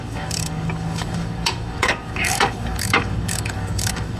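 Socket ratchet clicking as it turns the 14 mm bottom starter mounting bolt: a run of light clicks, with four sharper clicks a little past halfway, over a low steady hum.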